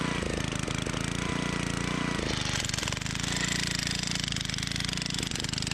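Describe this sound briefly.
Toolman LT5105 14-amp electric jackhammer running continuously, its chisel hammering into a rebar-reinforced concrete foundation. A portable generator engine runs under load beneath the hammering.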